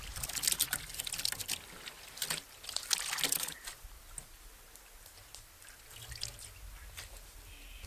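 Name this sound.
pouring water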